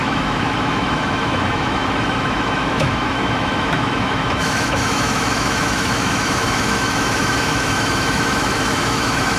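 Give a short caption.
Metal lathe running while a carbide insert tool turns a metal bar: a steady machine whine with cutting noise.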